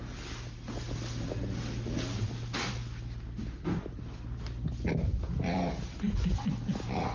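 French bulldog puppy making short grunts while playing, clustered in the second half. Three sharp knocks come before them.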